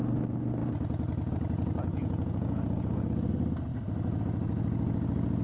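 Harley-Davidson Seventy-Two Sportster's air-cooled V-twin running under way, heard through a helmet-mounted microphone. The engine note changes about a second in and dips briefly about four seconds in.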